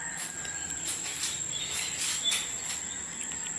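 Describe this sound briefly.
Night insects keep up a steady, high-pitched drone, over a low rumble.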